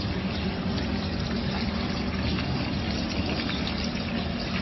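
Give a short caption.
Water trickling and pouring steadily: a thin stream spilling from a plastic tub into the tub below, fed by a running garden hose.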